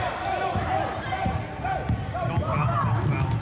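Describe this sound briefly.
A basketball is dribbled on a hardwood gym floor, with its thuds ringing in a large hall. Voices shout across the court, and a few short high squeaks come through.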